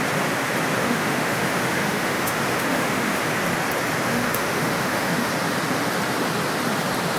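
Heavy rain falling steadily on trees and foliage, an even hiss with a few sharp ticks of drops landing close by.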